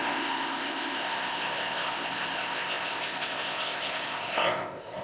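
Cordless drill with a small twist bit boring through a stainless steel kettle wall, a steady whine that stops about four and a half seconds in.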